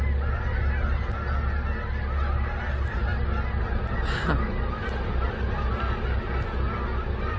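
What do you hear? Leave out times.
A flock of birds honking again and again over a steady low rumble.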